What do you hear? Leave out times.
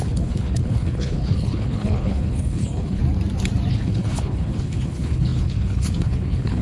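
Outdoor ambience: a steady low rumble, with faint distant voices now and then.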